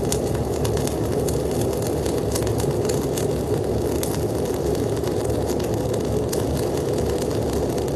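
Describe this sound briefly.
Gas-shielded flux-cored welding arc (0.045 in Bohler Diamondspark 52 RC wire under 75/25 gas, at 24 volts and 360 in/min wire feed) burning steadily through a cap pass, a continuous crackle with fine spatter ticks.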